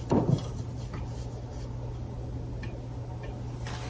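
A sharp knock just after the start, with a smaller one right behind it, as the small white wooden decorative ladder on the countertop is handled and knocked against the counter while a dish towel is hung on it. A few faint light ticks follow over a low steady hum.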